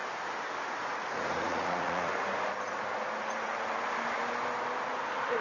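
City road traffic at an intersection: vehicle engines and tyres, louder from about one and a half seconds in as a motor vehicle passes close with a steady engine hum.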